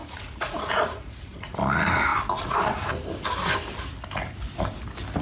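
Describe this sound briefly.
A dog rubbing and sliding itself along carpeted stairs, fur scuffing on the carpet, with short grumbling noises from the dog.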